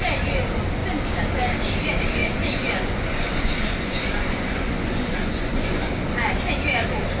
Yangpu District, Shanghai - Line 10 (Shanghai Metro)
from Wujiaochang station to Siping Road station, Binaural recording, Zoom H6+ Soundman OKM II